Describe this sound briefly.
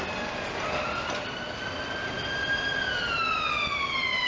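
Road traffic and double-deck trams running past.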